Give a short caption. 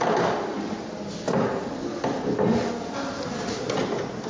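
Irregular knocks and thuds, about five in all, each with a short echo after it.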